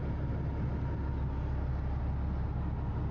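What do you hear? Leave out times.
2003 Peterbilt 379's diesel engine idling steadily, heard from inside the cab.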